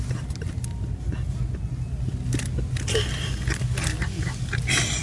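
Crinkling and rustling of plastic-wrapped paper towel packs being shifted and handled, with scattered clicks and a denser stretch of rustling about three seconds in, over a steady low hum.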